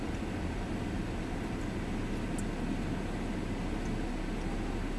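Steady car engine and road noise heard from inside the cabin, a low even rumble.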